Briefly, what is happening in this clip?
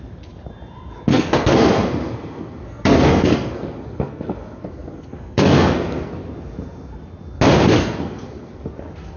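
A large-caliber 16-shot aerial firework cake (Pegasus Fireworks 'Golden Time') firing.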